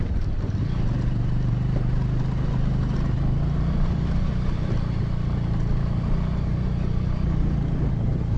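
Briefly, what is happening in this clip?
Motorcycle engine running while the bike is ridden along a rough gravel mountain road, its note rising and falling with the throttle and easing off briefly a few times, over a steady rush of road and wind noise.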